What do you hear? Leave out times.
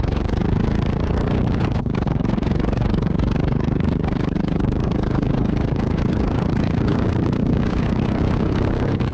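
Yamaha XT660X's single-cylinder four-stroke engine heard close to the exhaust, running steadily, with wind rushing over the microphone.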